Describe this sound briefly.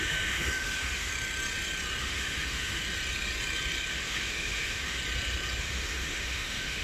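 Small engine of a walk-behind soil tiller running steadily at a distance as it works the soil.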